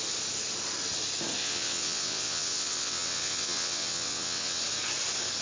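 Butter sizzling as it melts in a hot stainless steel frying pan, stirred with a wooden spoon: a steady hiss that swells briefly twice.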